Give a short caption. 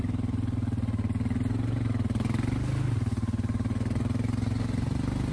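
ATV (quad) engine running steadily as it is ridden.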